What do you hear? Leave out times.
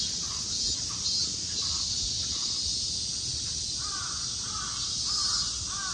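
A crow cawing in four runs of quick repeated caws, over a steady high-pitched drone of insects.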